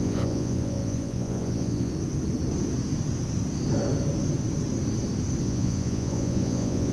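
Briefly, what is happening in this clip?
Steady high-pitched insect chorus, a continuous trilling.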